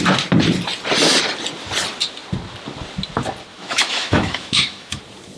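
Footsteps and scattered knocks of a person coming down a staircase and handling gear, irregular and growing fainter over about five seconds before going quiet.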